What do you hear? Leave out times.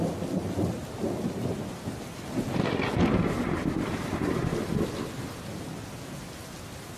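Steady heavy rain with thunder rumbling over it again and again.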